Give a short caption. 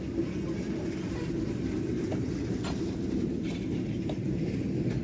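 Freight train of gondola cars rolling past, a steady low rumble of steel wheels on rail.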